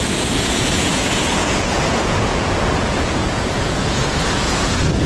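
Steady rushing of fast river water, mixed with wind on the microphone; the hiss turns duller near the end.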